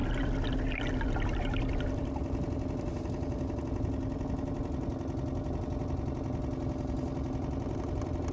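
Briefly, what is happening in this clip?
Boat motor running steadily.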